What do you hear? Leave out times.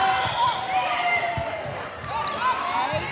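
Indoor volleyball play echoing in a large sports hall: the thuds of balls being hit and bouncing on the court, short squeaks from shoes on the floor, and many overlapping voices of players and spectators.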